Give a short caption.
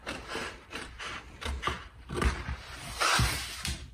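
Scissors snipping through a peel-and-stick brick backsplash sheet in many short cuts.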